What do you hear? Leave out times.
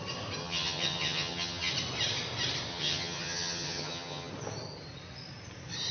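Birds chirping.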